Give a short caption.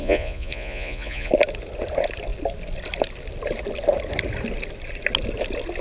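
Water sounds picked up by a camera held under the surface among swimming snorkellers: a steady wash of water noise dotted with sharp clicks and knocks.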